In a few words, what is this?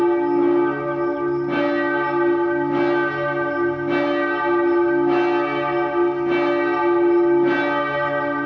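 bell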